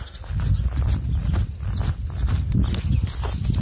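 Bare feet walking on snow, over a low rumble on the phone's microphone.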